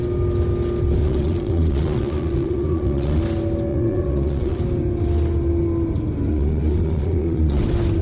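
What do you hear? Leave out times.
Heuliez GX 427 articulated bus idling, its ventilation fan whining steadily over the diesel rumble.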